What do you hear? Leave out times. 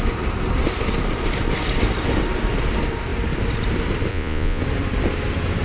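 Strong gusting wind buffeting the microphone over a Honda Africa Twin's parallel-twin engine running at low speed.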